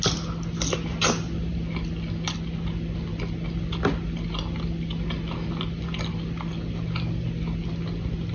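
Close-up chewing and mouth sounds of someone eating, with scattered soft clicks and smacks over a steady low hum.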